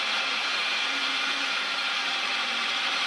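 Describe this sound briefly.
Radio-controlled Liebherr 956 model excavator running, a steady whine of its electric motors and pump with a low hum underneath.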